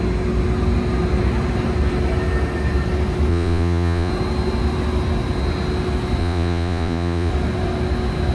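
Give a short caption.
Steady drone of a jet airliner parked at the gate, with a constant mid-pitched whine held over a low rumble and a faint high whistle.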